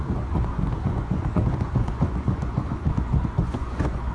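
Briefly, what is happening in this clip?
Fingertips and nails tapping quickly and irregularly on a pool brick: a dense, continuous run of light taps.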